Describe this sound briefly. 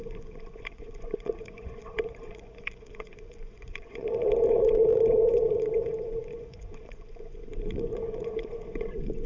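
Underwater recording of a snorkeller breathing through a snorkel.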